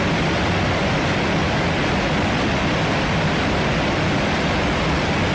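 Loud, steady rush of fast-flowing river water in a gorge: an even hiss with a strong low rumble.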